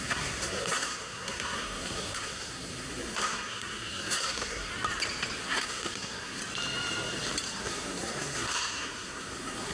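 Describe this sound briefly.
Badminton rally.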